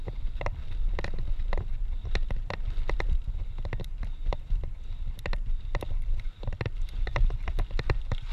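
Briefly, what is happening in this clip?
Mountain bike rolling over a rough dirt and rock trail: a dense run of sharp clicks and rattles from the bike jolting over the ground, over a steady low rumble of wind buffeting the camera microphone.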